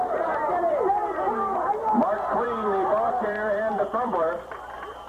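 Voices of several people talking and calling out at once, the words not clear, fading somewhat near the end.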